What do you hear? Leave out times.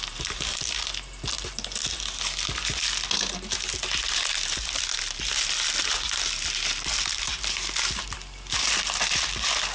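Plastic mailer envelope and the clear plastic bag inside crinkling and rustling as they are handled and opened.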